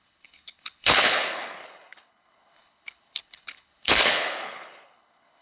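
Two shots from a Walther PDP 9mm semi-automatic pistol, about three seconds apart, each followed by about a second of echo.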